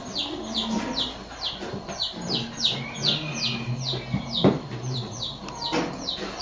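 Chicks peeping steadily, short high falling peeps about three a second, over a hen's low clucking. A single sharp tap about four and a half seconds in.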